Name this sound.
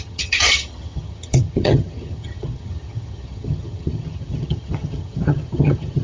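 clamps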